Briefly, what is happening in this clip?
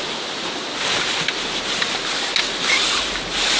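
Nylon fabric of a Snow Peak Entry 2 Room tent rustling as it is pulled and spread on grass, with three sharp clicks of the tent poles being handled, over a steady hiss of outdoor background noise.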